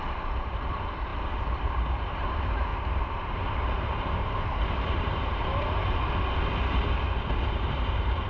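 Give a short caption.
Motorcycle riding in city traffic: the engine running under steady wind and road rumble on the microphone.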